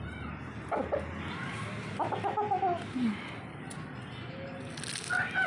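Aseel chicken clucking in a quick run of short calls about one and a half seconds in, and again near the end. A single sharp knock comes about half a second in.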